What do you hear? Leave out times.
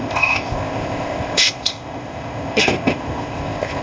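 Metal serving spoon scraping and clinking against the side of a stainless-steel pot as rice pulao is scooped out: a string of short, irregular clinks, over a steady low hum.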